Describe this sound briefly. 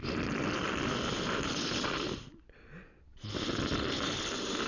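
A person breathing noisily through a congested nose, with a snore-like sound.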